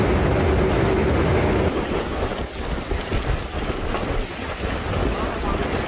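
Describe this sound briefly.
Wind buffeting the microphone over choppy, flood-swollen reservoir water, with waves slapping, and a steady low hum underneath.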